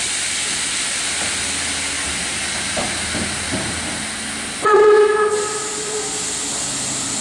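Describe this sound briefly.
DR Class 52 steam locomotive 52 8079 letting off steam.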